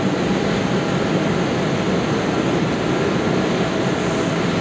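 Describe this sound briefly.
Jet engines of a four-engined Boeing 747-400D running at taxi power as it taxis.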